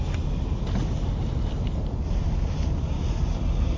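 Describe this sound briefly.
Steady low rumble of wind and moving river water around a boat, with a few faint clicks and short stretches of higher hiss.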